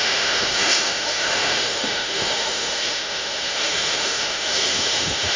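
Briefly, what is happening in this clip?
Gas torch flame hissing steadily as it heats a bolt red-hot in a bolt hole of a dirt pan's cutter blade, to burn the bolt out.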